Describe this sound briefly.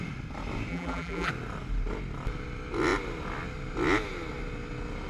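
A row of motocross bikes at the starting gate, their engines blipped over and over in quick rising-and-falling revs.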